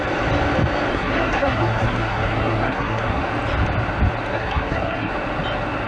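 NYC subway train running on the rails as it pulls away, with a steady low hum. A few sharp clacks of wheels over the track come just after the start, about half a second in and again about four seconds in. The sound fades slightly as the train recedes.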